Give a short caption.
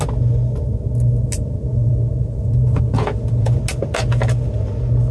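Scattered light clicks and taps of a clear acrylic stamp block and a plastic ink pad case being handled on a craft mat, over a steady low hum.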